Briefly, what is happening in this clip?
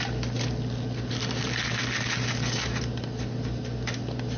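Crackly rustling of dry cracker-and-Parmesan crumbs and the crinkling aluminium foil lining of a baking pan as the topping is pressed and spread by hand, in many short irregular bursts.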